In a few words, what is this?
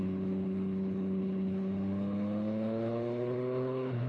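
motorcycle exhaust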